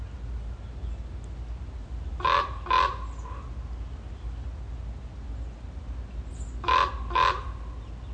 Soundscapes > Nature
Ravens talking to each other